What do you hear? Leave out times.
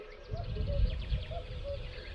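Spring birdsong outdoors: several small birds singing quick high chirps and trills.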